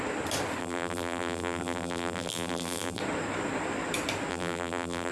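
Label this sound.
disassembly handling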